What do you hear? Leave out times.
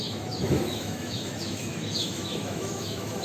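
Squeaking wheel of a plastic shopping cart being pushed.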